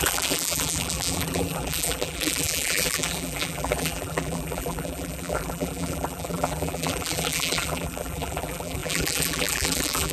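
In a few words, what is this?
plastic bag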